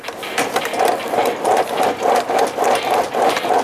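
Two CLIMBR vertical climbing machines worked at a fast pace, a steady mechanical clatter of about three strokes a second from the sliding handles and pedals.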